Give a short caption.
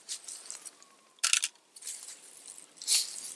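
A spoon scraping and clinking against a metal camp dish while eating.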